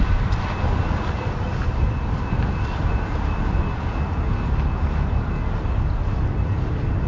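Outdoor background noise: a steady low rumble, with a faint high steady tone above it and a few light clicks.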